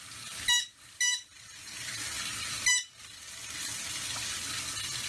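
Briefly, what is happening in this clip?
Water running from a bathtub tap.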